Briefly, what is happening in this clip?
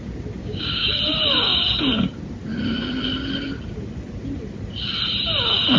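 Light snoring in a slow, even rhythm.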